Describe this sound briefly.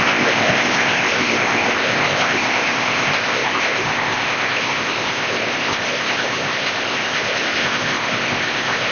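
Heavy rain falling onto a flooded street, mixed with floodwater running along it: a steady, unbroken rush of rain and flowing water.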